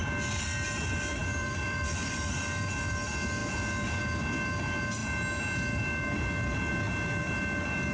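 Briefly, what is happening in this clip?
Canadian National freight train rolling past: a steady heavy rumble of wheels on rail.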